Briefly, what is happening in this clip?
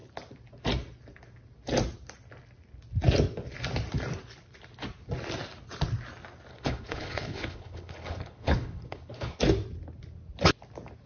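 Slime being kneaded and squeezed by hand, giving a run of wet crackles and pops. Later the pops come one at a time and further apart as fingers press into the flattened slime.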